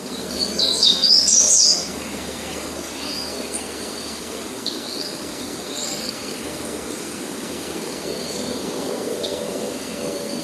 Parque da Cantareira - Núcleo do Engordador - Trilha da Mountain Bike - i
Register of activity in the morning.